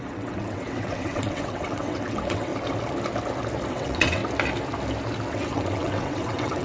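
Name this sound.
frying food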